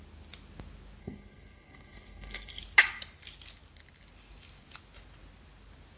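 Scissors snipping the corner of a small plastic zip bag of slime, then the plastic crinkling as the bag is squeezed empty, with one sharp loud crackle about two and a half seconds in and a few lighter clicks after.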